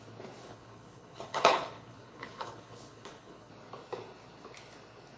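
Hard plastic blender jar and plastic tubs being handled on a counter: one sharp knock about one and a half seconds in and a few light taps after it, with no blender motor running.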